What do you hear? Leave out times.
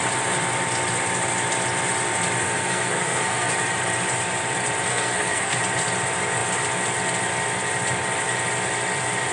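Aquarium filter running: a steady hum with several tones under a constant trickling of water.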